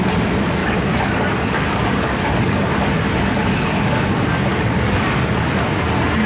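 Steady hum and din of a busy MRT station, heard from a moving escalator, with no single event standing out.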